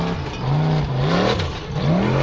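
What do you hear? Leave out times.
Formula Offroad racing buggy's engine revving hard, its pitch rising and falling again and again as the wheels spin in loose sand.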